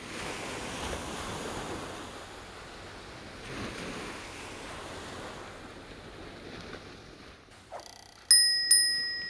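Surf and wind hiss, swelling and easing, for most of the stretch. Near the end a small bell is struck twice in quick succession, a bright ding-ding that rings on and fades.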